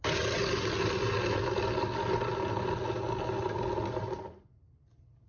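Kitchen garbage disposal switched on and grinding a load of ice cubes, a loud steady motor grind that cuts in suddenly and runs for about four seconds before it is switched off and winds down. The ice is being ground to throw shards against the grinding chamber and knock off decaying food. A brief clatter follows near the end.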